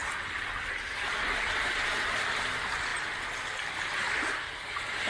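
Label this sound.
waves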